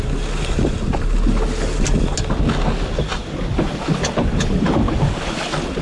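Wind buffeting the microphone and water lapping against a boat hull, a steady low rumble with scattered sharp clicks and knocks, the loudest about two seconds in.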